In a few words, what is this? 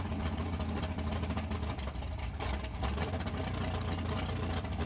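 car engine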